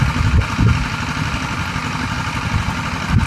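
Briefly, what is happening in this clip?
A small engine running steadily with an even drone.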